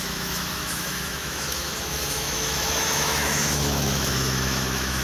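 A motor vehicle's engine running close by, growing louder to a peak about three and a half seconds in and then easing off as it passes.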